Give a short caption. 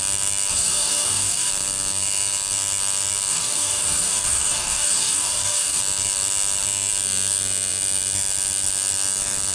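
A steady electric buzz, like a small motor running: a low hum with a bright, high-pitched edge that goes on without a break.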